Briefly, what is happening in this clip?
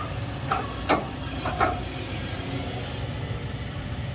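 Diesel engines of a Kobelco SK200 hydraulic excavator and a dump truck running steadily as the excavator digs into sand and rock.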